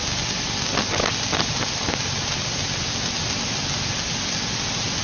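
Steady hiss of static on the cockpit headset intercom, with a quick run of four or five sharp clicks between about a half and two seconds in.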